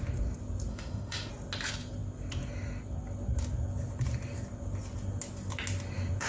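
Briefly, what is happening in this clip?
A knife cutting set barfi in a stainless steel tray: scattered small clicks and scrapes of the blade against the steel.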